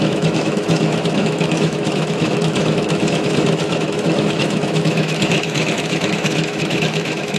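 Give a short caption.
Large commercial planetary mixer running steadily, its motor humming and its beater churning batter in a big steel bowl.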